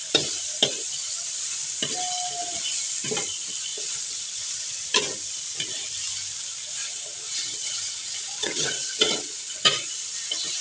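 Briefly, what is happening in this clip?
Tofu and chayote pieces with spice paste sizzling in a stainless steel wok while a metal ladle stirs and scrapes them, with frequent short knocks of the ladle on the pan.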